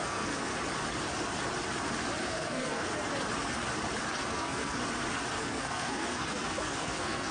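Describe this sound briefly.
Steady rushing of running water from a small garden stream feeding a pond, with faint distant voices.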